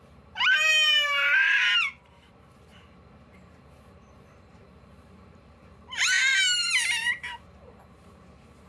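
Two high-pitched shrieks in a young child's voice, each about a second and a half long, the first about half a second in and the second about five and a half seconds in.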